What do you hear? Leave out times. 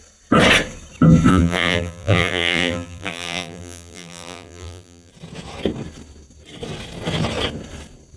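A shovel scraping and scooping dirt and broken rubble off a floor.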